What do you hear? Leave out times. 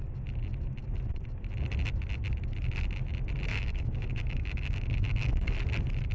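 Steady road noise inside a car driving on a snow-covered highway: a heavy low rumble of tyres and engine with a hiss over it and many small crackles throughout.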